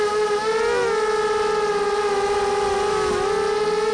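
Mini quadcopter's electric motors and propellers whining at high speed, heard from the quad itself: a loud, steady pitched whine that wavers about a second in and dips briefly near the end.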